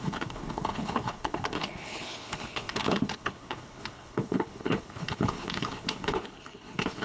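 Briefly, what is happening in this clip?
Screwdriver tightening the mounting screws of a plastic electrical box in drywall: irregular small clicks and knocks of the tool on the screws and box.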